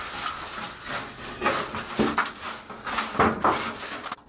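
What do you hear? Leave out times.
Stiff coconut-midrib stick broom (walis tingting) sweeping across a pigeon loft's floor boards in repeated, irregular strokes, scraping off dried pigeon droppings.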